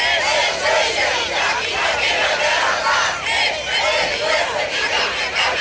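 Large crowd of demonstrators shouting and chanting together, many voices overlapping at once, with a brief dip just after the start.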